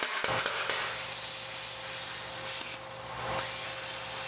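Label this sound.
hammer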